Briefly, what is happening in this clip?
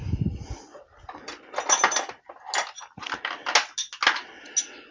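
Steel wrenches clicking and clinking against the brass nozzle adapter of a Riello oil burner as a new nozzle is threaded in and snugged.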